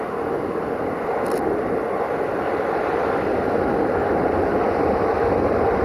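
A Romanian class 40 electric locomotive hauling a passenger train into a station, a steady rumble of wheels and running gear that grows gradually louder as it comes closer.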